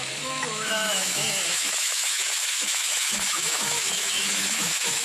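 Tandoori chicken sizzling on a hot iron sizzler plate: a steady hiss.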